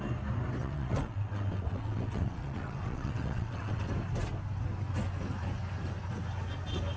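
Auto-rickshaw riding through city traffic, heard from inside the cab: a steady low engine hum with road and traffic noise, and a couple of brief knocks or rattles.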